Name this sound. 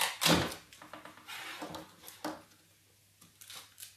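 sticky tape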